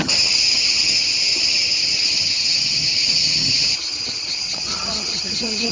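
Cicadas buzzing in a continuous shrill chorus. The chorus drops a little in level about three and a half seconds in and then has a faint pulse. Men's voices talk faintly near the end.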